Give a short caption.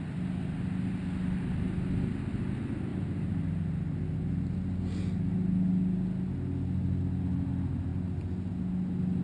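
An engine running steadily.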